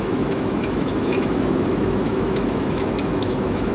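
A 1.5 mm hex screwdriver working a tiny screw into a metal scale-model truck chassis: faint, scattered light clicks over a steady low hum.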